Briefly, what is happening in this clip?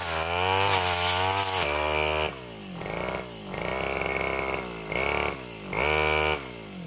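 A steady high insect chorus.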